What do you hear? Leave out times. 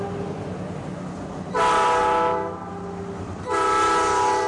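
Diesel passenger locomotive's multi-tone air horn sounding a series of blasts as the train passes.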